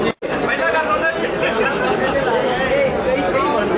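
Several people talking over one another in a crowded hall, broken by a brief cut to silence less than half a second in.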